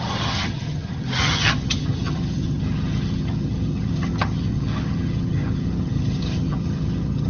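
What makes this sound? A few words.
electric motor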